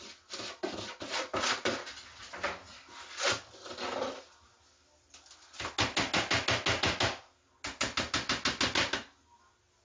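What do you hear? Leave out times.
Plastic slotted litter scoop scraping and sifting through granular cat litter in a plastic litter box, in repeated runs of gritty scraping and rattling strokes.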